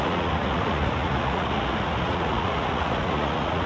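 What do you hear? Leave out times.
Steady expressway traffic: cars, vans and trucks passing at speed, a continuous wash of tyre and engine noise.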